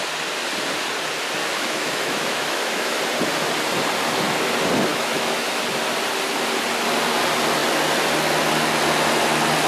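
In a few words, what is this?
rushing noise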